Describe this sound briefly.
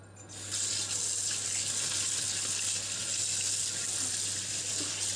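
Tap water running onto raw chicken pieces in a steel colander as they are rinsed.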